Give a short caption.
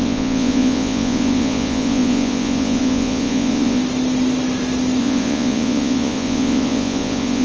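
Siemens S200 light rail vehicle running, heard from inside the car: a steady hum throughout.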